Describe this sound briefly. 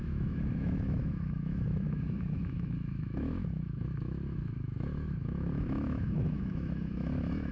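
KTM dirt bike engine ridden hard under race throttle, its pitch rising and falling with each throttle change and gear shift. Scattered knocks and clatter from the bike over the rough trail.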